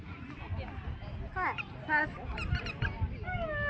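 Unworded voices of people at the ringside: short calls about halfway through, then one long held call near the end, over a low background murmur.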